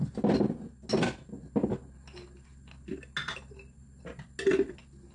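Kitchen dishes and utensils clinking and clattering: about six separate knocks, spread out over several seconds.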